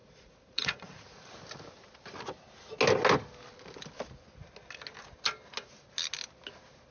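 Irregular metallic clinks and clatters of hand tools being handled in an engine bay during a spark plug change, with some rustling between them. The loudest clatter comes about three seconds in.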